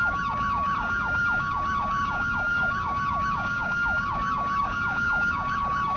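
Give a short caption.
European-style ambulance siren: a hi-lo two-tone alternating steadily between a higher and a lower pitch, with a rapid yelp warbling beneath it. Loud and unchanging throughout.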